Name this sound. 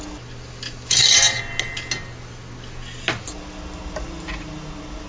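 tweezers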